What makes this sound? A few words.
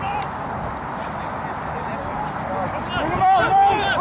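shouting voices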